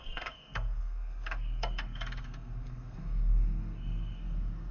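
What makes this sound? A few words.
motor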